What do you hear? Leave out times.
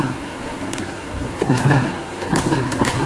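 Metal key stems of a Victor manual adding machine pressed and released by hand.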